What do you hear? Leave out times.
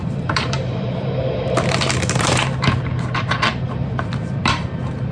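Tarot cards being shuffled by hand: several spells of rapid card clicks and flutters, with single sharp snaps between, over a steady low hum.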